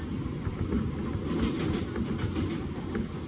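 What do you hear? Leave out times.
New York subway 7 Express train running at speed, heard from inside the car: a steady rumble of wheels on rails with scattered clicks and clacks.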